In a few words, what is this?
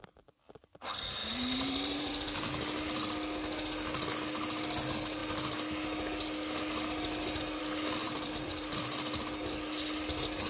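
hand mixer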